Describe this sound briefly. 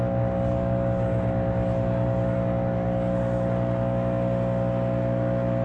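Small gasoline engine of lawn-care power equipment running at a steady high throttle.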